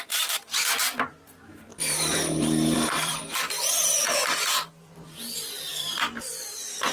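Cordless drill-driver driving screws into metal and plywood, run in several short bursts with one longer run in the middle; its motor whine slides down in pitch during the runs.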